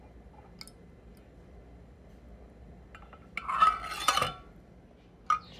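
A metal ladle against a glass jar while cream is ladled in: a faint clink about a second in, then a loud clattering scrape lasting about a second, two thirds of the way through.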